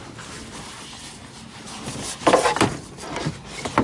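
A Coleman camping sleeping pad being pushed into an SUV's cargo area beneath a plywood deck: soft handling sounds, then a rustle and scrape a little past halfway with a sharp knock, and another sharp knock near the end.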